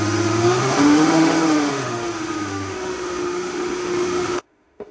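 Vitamix blender motor running steadily as it purées chiles and broth, its pitch rising and falling back about a second in as the speed dial is turned. It cuts off suddenly near the end.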